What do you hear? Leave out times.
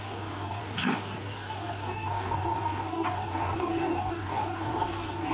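JCB 3DX backhoe loader's diesel engine running under hydraulic load as the backhoe arm swings back from the tractor trolley.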